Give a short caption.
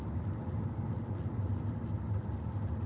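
Steady road noise inside a moving car.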